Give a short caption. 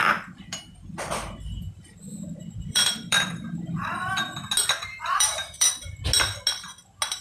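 A cut-glass plate and a metal spoon clinking against a white bowl as ground spices are tipped and scraped off the plate into the bowl: a run of sharp clinks and taps.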